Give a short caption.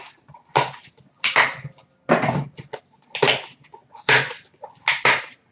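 Hands handling a metal trading-card tin, its pack and cards on a glass counter.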